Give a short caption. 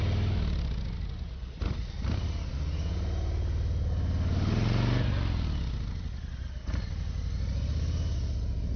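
Harley-Davidson Ultra Limited's V-twin engine running at low, walking-pace speed, with small throttle blips.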